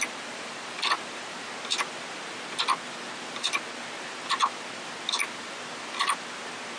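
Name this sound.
clock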